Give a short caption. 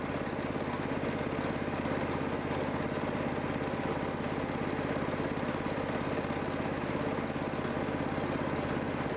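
Miniature railway locomotive's engine running steadily as the train travels along the track, a constant drone with fixed tones.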